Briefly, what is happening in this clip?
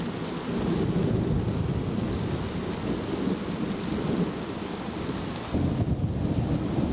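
Thunder rumbling continuously through steady rain, the low rumble swelling and easing.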